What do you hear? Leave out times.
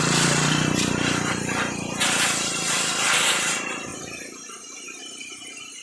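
An engine approaching and passing.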